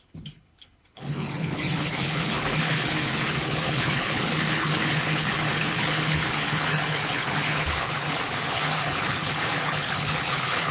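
Cleaning solution made from dissolved washing powder poured from a plastic bucket onto the perforated steel grate of a parts-washer cabinet, splashing through it and draining into the tank below. The pour is a steady gush that starts about a second in and eases slightly near the end.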